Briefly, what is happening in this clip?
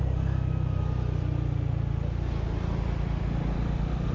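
Honda Biz scooter-style motorcycle riding along the road, its single-cylinder engine running under a steady, heavy wind rumble on the microphone.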